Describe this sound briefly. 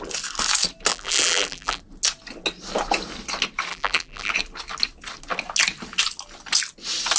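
Close-miked chewing and crunching of a mouthful of soy-sauce crab rice wrapped in roasted seaweed.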